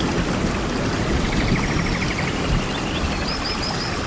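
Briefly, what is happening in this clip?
Heavy rain falling on a waterlogged street, with car traffic driving through standing water and tyres hissing on the wet road.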